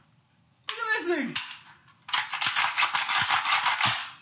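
A short voiced sound sliding down in pitch, then a rapid burst of automatic-gunfire-like pops, about nine a second, lasting about two seconds.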